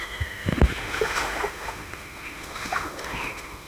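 Shallow muddy water splashing and sloshing around a man wading and working by hand, with one sharp slap or knock about a second in. A faint, high, drawn-out tone drifts slightly downward underneath.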